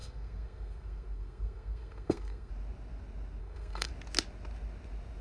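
Steady low room hum with a few scattered sharp clicks and taps: one early, the loudest about two seconds in, and a close group of two or three around three and a half seconds in.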